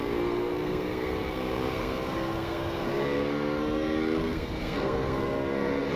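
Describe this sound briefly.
Suzuki Raider 150 motorcycle engine heard from the rider's seat, accelerating through the gears.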